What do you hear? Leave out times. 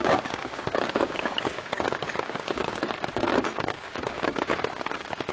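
Steady rain pattering on a tent's fabric fly, heard from inside the tent, as a dense crackle of drops with now and then a louder knock.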